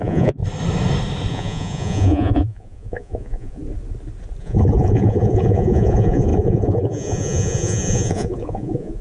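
Scuba diver breathing underwater through a regulator: long stretches of gurgling exhaled bubbles, with a hiss carrying a thin high whistle near the end.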